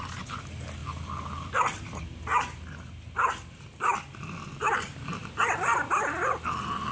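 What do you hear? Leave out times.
Small Yorkshire terrier barking angrily at an upright vacuum cleaner.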